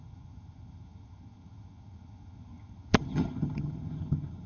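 Aerial firework shells bursting: a sharp bang a little after three seconds in, trailing into a rumble, then a second bang about a second later.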